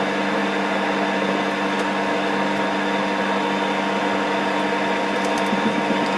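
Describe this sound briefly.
Steady background hum with a few faint, short metallic clicks.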